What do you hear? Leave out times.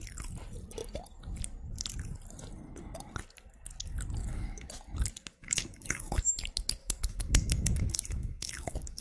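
ASMR mouth sounds made right against a microphone: lip and tongue clicks, smacks and pops in irregular clusters.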